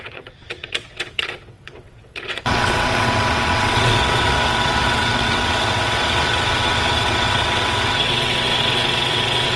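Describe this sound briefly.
A run of metal-shop sounds.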